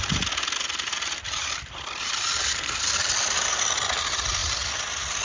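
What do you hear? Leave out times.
Toy remote-control cars driving on asphalt, their small electric motors and plastic gearboxes whirring continuously.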